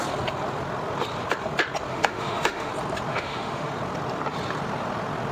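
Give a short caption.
Chef's knife chopping leafy green vegetable stems on a cutting board.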